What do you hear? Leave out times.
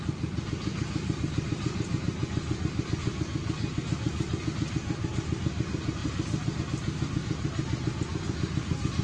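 A motor engine running steadily with an even, pulsing throb.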